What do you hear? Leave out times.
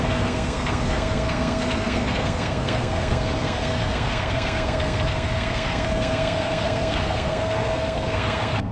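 John Deere S680 combine running, heard from inside its cab: a steady loud mechanical drone with a steady high whine on top.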